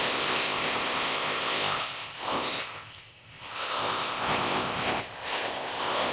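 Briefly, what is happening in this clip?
Garden hose spray hissing and pattering on the fabric of an ultralight homemade tent, heard from inside: a water test simulating hard rain.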